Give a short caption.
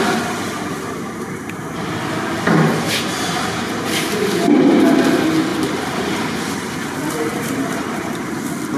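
Indistinct voices of people talking, over a steady background noise.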